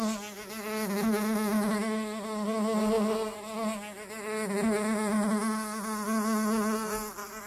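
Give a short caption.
Bee buzzing in flight.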